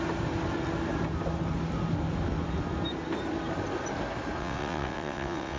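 Large crawler bulldozer working under load, pushing dirt with its blade: a steady diesel engine drone with the clatter of its steel tracks.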